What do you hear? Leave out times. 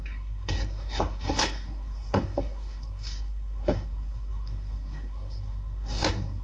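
Kitchen knife chopping cucumber on a plastic cutting board.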